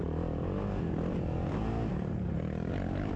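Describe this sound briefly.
Race ATV engine running hard under throttle, its pitch rising and falling with the throttle, with scattered knocks and clatter of the quad bouncing over rough dirt.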